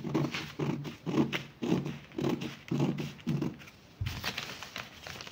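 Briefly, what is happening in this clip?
Scissors cutting through a paper pattern.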